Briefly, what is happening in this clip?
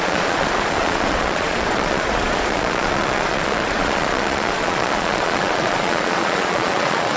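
Steady rush of stream water running into a pool.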